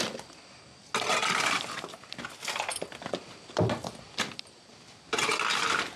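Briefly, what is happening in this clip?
Irregular scraping strokes and the clatter of loose stones and grit being swept or scraped across a floor, with many sharp clinks and knocks between the strokes.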